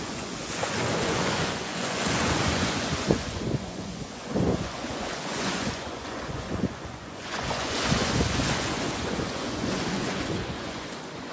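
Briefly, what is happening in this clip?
Small sea waves breaking and washing on a sandy shore.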